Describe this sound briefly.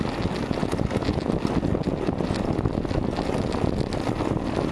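Steady wind noise buffeting the microphone of a bicycle-mounted camera while riding, mixed with road and tyre rumble.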